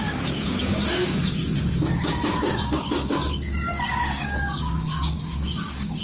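Chickens clucking and calling in short, gliding notes. A quick run of sharp taps comes in the middle.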